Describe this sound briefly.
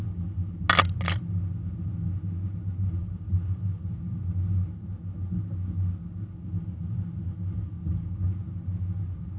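Ride-on miniature railroad locomotive running along its track.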